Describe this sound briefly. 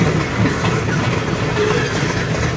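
Railway tank cars of a freight train rolling past: a steady rumble of steel wheels on rail, with a constant run of clicking and clacking as the wheels cross the rail joints.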